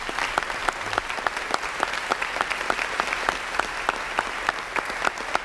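Audience applauding steadily, with single sharp claps standing out against the dense clapping.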